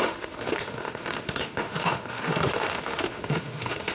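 Cardboard packaging of an advent calendar compartment being handled and crinkled as an item is worked out of it, with irregular sharp clicks and rustles.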